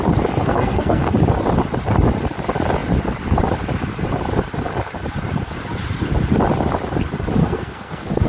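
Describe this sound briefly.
Wind gusting on the microphone over the sound of a boat on open water, in uneven rushing surges.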